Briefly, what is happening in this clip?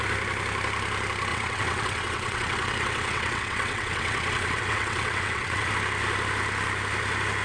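Sonalika tractor's diesel engine running steadily, heard from the driver's seat, a constant low hum with no change in speed.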